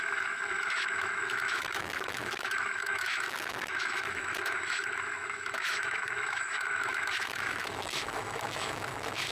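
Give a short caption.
Bike rolling over a wet, stony dirt trail: continuous tyre and frame rattle with many small knocks as the wheel hits stones and ruts.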